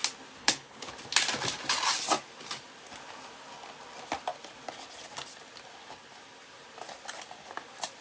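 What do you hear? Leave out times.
Hands handling and opening a small cardboard blind box.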